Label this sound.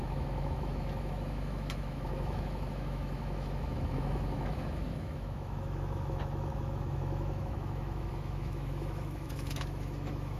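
diesel engine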